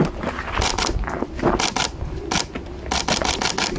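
Camera shutter firing several times, a handful of short sharp clicks at uneven intervals.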